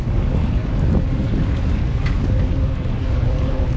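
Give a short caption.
Wind rumbling across the microphone of a camera on a moving bicycle, with tyres rolling on a concrete path.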